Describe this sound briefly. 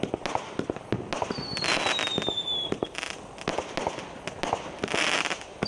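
A 105-shot fireworks cake (0.6-inch and 0.8-inch tubes) firing shot after shot: sharp launch thumps and small bursts with crackling between.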